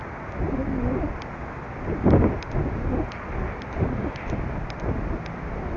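Wind rushing over the onboard microphone of an Estes Astrocam descending under its parachute, with low wavering hoot-like tones rising and falling, loudest about two seconds in, and a few faint ticks.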